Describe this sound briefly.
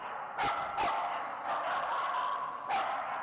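A dog barking repeatedly, with short sharp barks coming again and again.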